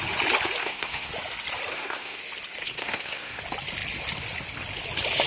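Shallow seawater sloshing and trickling over rocks as a hand and foot move through it, with small splashes that grow louder near the end.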